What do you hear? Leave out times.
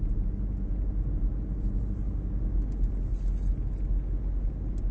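Steady low rumble of a car's engine and tyres on the road, heard from inside the cabin while driving.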